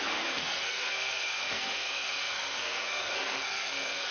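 A handheld power tool running steadily at one speed: a dense hiss with a faint high whine in it.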